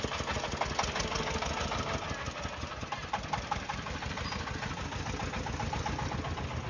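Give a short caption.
Công nông farm truck's single-cylinder diesel engine running under load, a steady, fast, even chugging beat that swells and eases a little as the truck works.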